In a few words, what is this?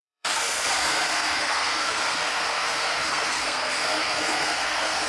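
background noise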